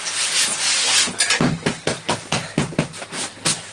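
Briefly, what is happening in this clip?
Flour-covered hands rubbing over a cloth-covered bread cushion, a dry rubbing hiss.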